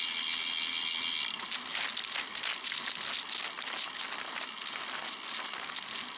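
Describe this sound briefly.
Wind and road noise on a bicycle-mounted camera while riding, with the mount rattling and crackling.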